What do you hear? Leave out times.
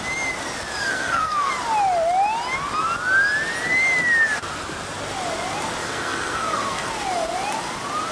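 A siren wailing.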